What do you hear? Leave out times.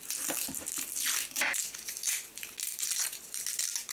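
White sesame seeds rattling and shifting as they are dry-roasted and shaken in a small stainless-steel saucepan over a gas burner, with clinks from the pan.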